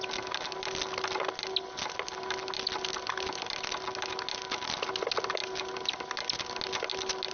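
Rapid metallic clicking of a large 3/4-inch drive click-type torque wrench, ratcheting as it is worked around the lug nuts of a truck-size wheel while they are torqued down to about 450 ft-lb. A faint steady hum runs underneath.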